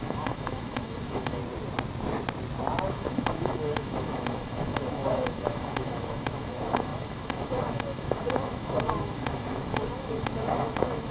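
Even, regular ticking, about two sharp clicks a second, over faint distant voices.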